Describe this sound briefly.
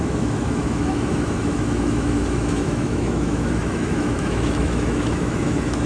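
Long Island Rail Road M9 electric multiple-unit train humming steadily at the platform, with a low drone and a steady mid-pitched tone from its on-board equipment.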